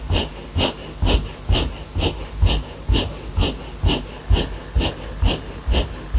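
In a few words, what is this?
breathing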